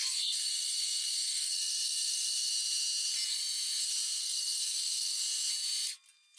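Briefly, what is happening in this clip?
Metal lathe turning an annealed steel bearing roller with a toolpost cutter: a loud, steady machine whine with cutting noise.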